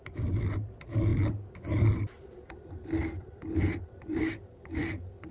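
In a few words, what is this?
file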